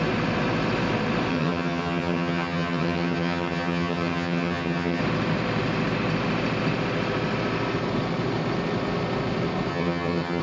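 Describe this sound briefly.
Land Rover Series 109 under way at a steady cruise: the drone of its turbo-diesel engine, taken from a 2002 Defender, over constant road and drivetrain noise.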